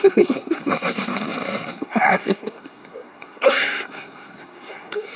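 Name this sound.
man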